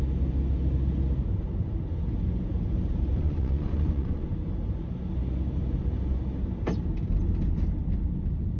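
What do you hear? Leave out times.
Car driving, heard from inside: a steady low engine and tyre rumble, with a couple of short knocks along the way.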